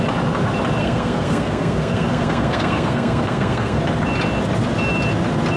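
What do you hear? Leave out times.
Case CX75C SR mini excavator's diesel engine running steadily while it digs and swings.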